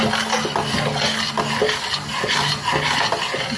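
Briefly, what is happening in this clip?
Thick cheese mass being stirred in a large stainless steel cooking pot as it cooks and thickens, with irregular scrapes and small knocks of the utensil against the pot.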